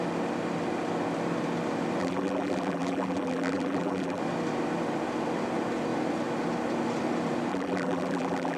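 Tominaga radial arm drill press running, its geared spindle drive turning with the power spindle feed engaged. A steady mechanical hum with a few constant tones.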